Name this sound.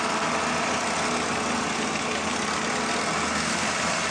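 tractor engine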